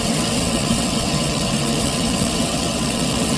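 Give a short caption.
Pink Numatic Hetty canister vacuum cleaner running steadily with its hose nozzle working over a fabric sofa, a constant whooshing motor-and-suction noise. A few dull knocks sound over it.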